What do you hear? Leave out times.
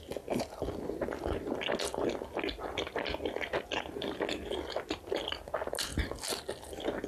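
Close-miked chewing of butter chicken and butter naan: irregular mouth clicks and smacks.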